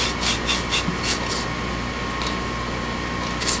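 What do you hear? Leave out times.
Small bristle paintbrush scrubbing over the textured, wood-burned scales of a carved wooden snake while paint is applied.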